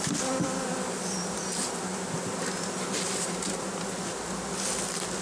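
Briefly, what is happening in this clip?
A swarm of honeybees buzzing steadily as a loud mass hum while it is moved into a new hive. A few short knocks and clicks come through over the buzzing.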